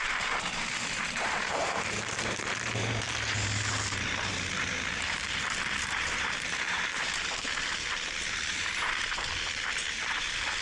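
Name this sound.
bicycle tyres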